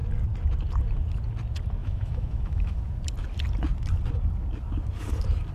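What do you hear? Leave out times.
Several people eating: chewing, with short clicks and scrapes of chopsticks against bowls and the cast-iron griddle lid, over a steady low rumble.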